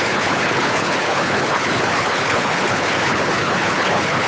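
Cricket crowd applauding steadily in an archival radio broadcast recording, after a wicket.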